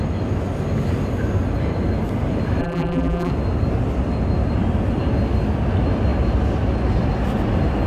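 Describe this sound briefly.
Kawasaki R62 subway train coming through the tunnel and pulling into the station. Its rumble grows louder as it nears.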